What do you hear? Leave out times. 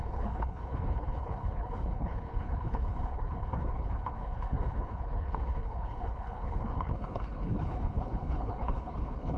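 Wind noise on the microphone of a camera mounted on a moving recumbent trike, over the trike's steady rolling and drivetrain noise.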